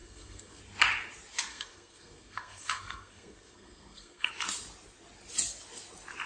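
A cat and kittens play-fighting on a tile floor: scattered short scuffles and clicks of paws and claws on the tile and a plastic mat, the sharpest about half a second in. No meowing.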